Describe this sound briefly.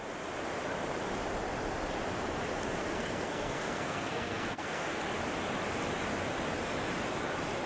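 Surf breaking and washing up the beach, with wind on the microphone.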